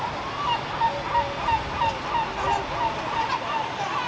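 A bird calling in a rapid series of short notes, about three a second, each dipping slightly in pitch, with a second, lower-pitched series overlapping, over steady outdoor background noise.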